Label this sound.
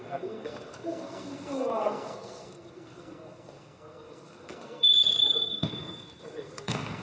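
referee whistle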